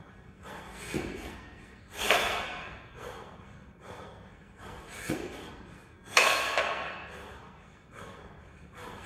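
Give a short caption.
A lifter's heavy, forceful breathing through a set of double kettlebell jerks.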